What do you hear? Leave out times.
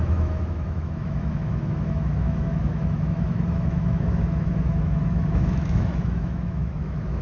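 Walt Disney World Mark VI monorail running, heard from inside the cabin.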